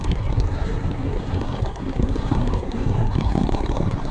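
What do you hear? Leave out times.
Suzuki V-Strom 1050XT V-twin motorcycle riding on a rough dirt track: the engine runs steadily under heavy low wind rush on the camera microphone.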